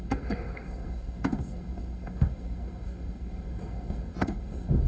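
Several faint, scattered clicks from a MacBook Pro's trackpad and keys as menus and dialog buttons are clicked through, over a low steady hum.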